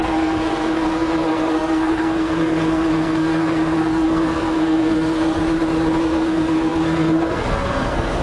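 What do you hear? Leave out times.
A sawmill's large circular head saw running with a steady hum.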